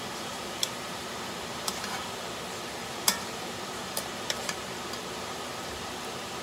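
Metal spoon clinking against a stone-coated wok as shrimp and tomatoes are stirred: about seven sharp clinks, the loudest near the middle, over a steady hiss.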